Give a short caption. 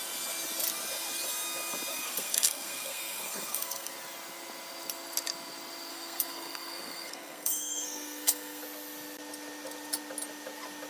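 Steady hum of workshop machinery running, with scattered clinks and knocks as wood and metal tooling are handled.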